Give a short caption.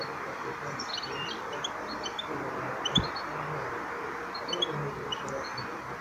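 Caged European goldfinch singing faintly: a loose run of short, high twittering notes over a steady background hiss.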